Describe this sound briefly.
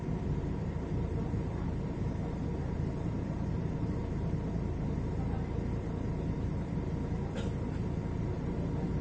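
Mercedes-Benz OM 457 LA inline-six turbodiesel of an articulated city bus idling steadily.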